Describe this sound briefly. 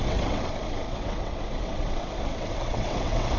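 KTM 390 Adventure's single-cylinder engine running steadily while the bike is ridden along a gravel and dirt road.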